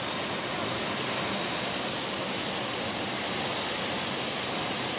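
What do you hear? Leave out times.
Jet engines of a C-17 Globemaster III transport running, a loud, unbroken rushing roar with a faint constant high whine.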